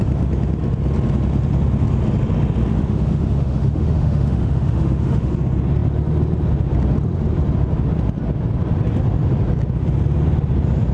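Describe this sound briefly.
Vespa scooter and a pack of motorcycles riding close behind it, their engines running steadily at cruising speed: a constant engine drone with no sharp revs.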